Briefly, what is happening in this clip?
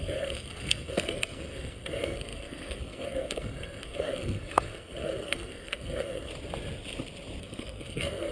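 Mountain bike rolling over a dirt forest trail.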